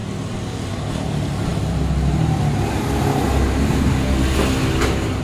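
A motor vehicle's engine rumbling past, growing louder over a few seconds and easing off near the end, with a couple of sharp clicks about four and a half seconds in.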